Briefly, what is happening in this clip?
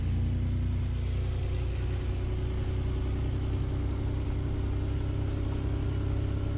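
A vehicle driving slowly over a wet dirt road.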